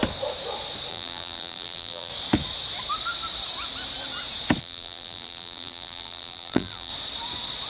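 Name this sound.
chopping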